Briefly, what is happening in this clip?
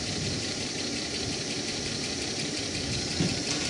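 Miniature live-steam locomotive raising steam: a faint steady hum with a light hiss, and a few soft knocks as a hand works the fittings on the cab.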